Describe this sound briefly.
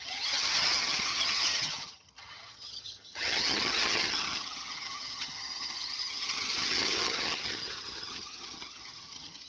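Radio-controlled cars driving over dirt, their motors whining and swelling with the throttle.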